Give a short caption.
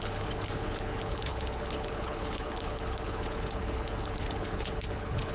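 Green, wet pine brush and a diesel-soaked straw bale burning, with irregular sharp crackles and pops from the fire. Under it runs the steady hum of an idling excavator's diesel engine.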